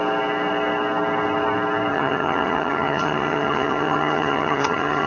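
A steady electrical hum with many overtones, unchanging in pitch and level, with a faint click about two and a half seconds in and another about four and a half seconds in.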